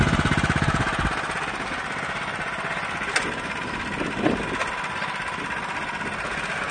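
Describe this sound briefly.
Honda FJ500 DLX tiller's single-cylinder four-stroke engine running steadily while it drags spring tines through the soil, with a few sharp clicks.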